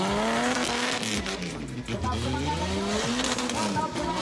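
Off-road tubular buggy's engine revving hard as it churns through deep mud, its pitch swelling up and falling back in long surges about every two seconds.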